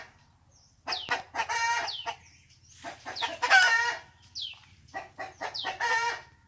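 Chickens cackling: runs of quick short clucks, each ending in a longer drawn-out call, repeated several times over, loudest about halfway through.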